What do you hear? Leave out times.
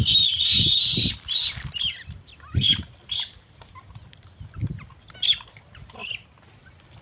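Rhesus macaques calling from a troop.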